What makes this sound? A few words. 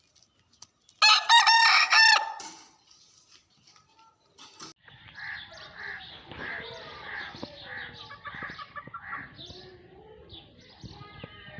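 rooster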